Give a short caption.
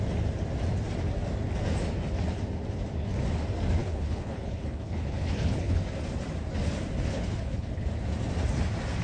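Cabin noise inside a moving transit bus: a steady low engine and road rumble, with frequent short clicks and knocks from the rattling bus.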